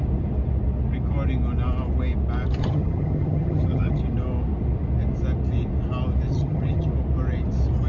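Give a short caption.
Steady low drone of a lorry's engine and tyres inside the cab while cruising along a motorway, with faint talk now and then over it.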